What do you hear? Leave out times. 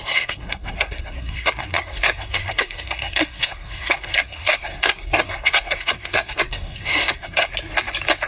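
Close-miked eating of a spicy hotpot: a steady stream of quick wet mouth clicks and chewing sounds, with chopsticks tapping and scraping against the bowls.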